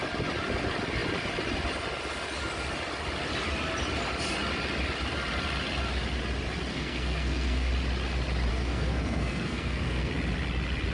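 Small crawler bulldozer's diesel engine running steadily; its low engine note grows stronger a little past the middle, then eases.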